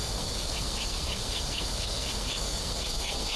壯圍鄉東港村, Yilan County - Birdsong sound
In windbreaks, Near the sea, Cicadas sound, Birdsong sound, Small village
Sony PCM D50+ Soundman OKM II